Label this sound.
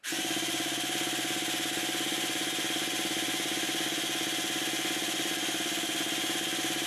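electric motor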